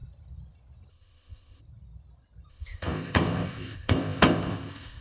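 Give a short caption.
Hammer striking the wooden frame of a pallet-board pen.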